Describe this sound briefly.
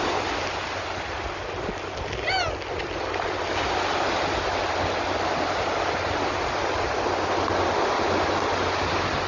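Waves washing on the shore, rising and falling steadily, with black-tailed gulls giving about half a dozen short calls that rise and fall in pitch.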